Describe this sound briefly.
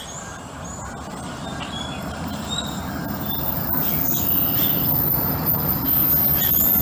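A flock of blackbirds calling from the treetops in many short, scattered chirps.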